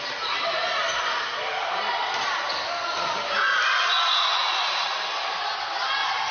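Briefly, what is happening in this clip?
Handball match play in a large sports hall: a handball bouncing on the wooden court amid indistinct players' shouts.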